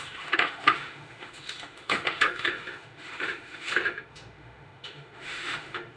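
Husks being torn and stripped off an ear of sweet corn by hand: irregular dry rustling and tearing, the loose husks brushing against a steel plate.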